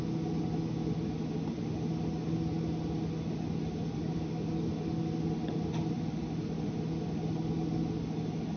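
GE dishwasher running mid-cycle: a steady low motor hum with a faint tick near the start and another about five and a half seconds in.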